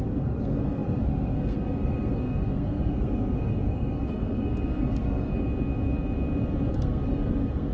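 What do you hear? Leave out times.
Airbus A320's CFM56 turbofan engines heard from inside the cabin while the airliner taxis.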